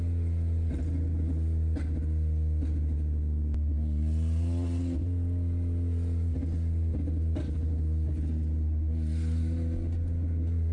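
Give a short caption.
Peugeot 206 engine running with its exhaust straight off the manifold, very loud with a deep drone, heard from inside the cabin while driving slowly.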